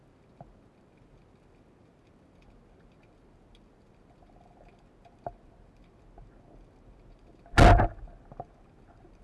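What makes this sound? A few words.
speargun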